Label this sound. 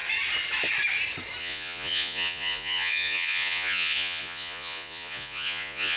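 parrot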